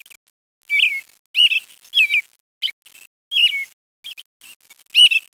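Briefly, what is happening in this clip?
A bird chirping.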